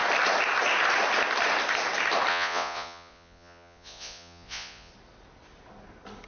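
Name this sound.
applause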